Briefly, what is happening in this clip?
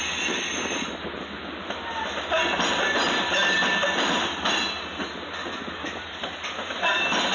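Covered hopper cars of a freight grain train rolling past close by: steady wheel-on-rail rumble with clicking over the rail joints and thin, high wheel squeals that come and go.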